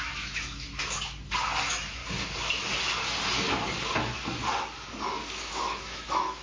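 Water in an ice-filled bathtub sloshing and splashing irregularly as a person moves his arms and shifts his body in it.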